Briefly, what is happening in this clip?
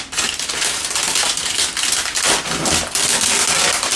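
Clear plastic flower sleeve crinkling and rustling as it is handled and pulled off a potted orchid.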